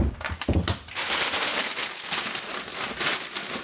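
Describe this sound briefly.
Brown kraft packing paper being crumpled and stuffed into a cardboard shipping box: a long run of crinkling and rustling with sharp crackles, broken by a couple of dull thumps from the box being handled.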